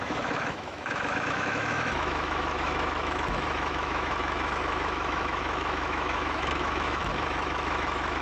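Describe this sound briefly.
Tractor engine running steadily.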